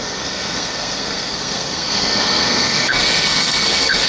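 High-pressure water jets spraying: a steady hiss of water that swells about two seconds in, with a brief high squeak about three seconds in.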